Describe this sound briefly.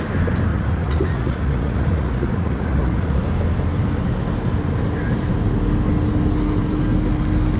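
Wind rumbling on the microphone.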